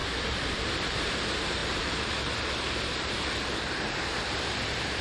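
Heavy rain coming down steadily, a dense even hiss.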